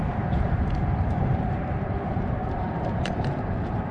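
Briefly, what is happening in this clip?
Steady, fluttering low rumble of wind buffeting the microphone, with a few faint clicks.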